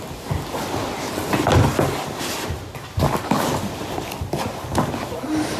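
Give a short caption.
Rustling of clothing and scattered knocks as a boy shifts and handles hoodies in a bathtub.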